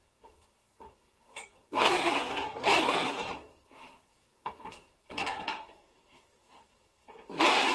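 Loud bursts of harsh metal scraping from drill press work on an aluminium disc as its holes are cleaned up, several of them, each about half a second to a second long, with lighter knocks between.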